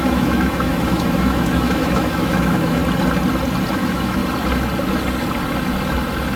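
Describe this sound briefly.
Airliner engines running on the runway.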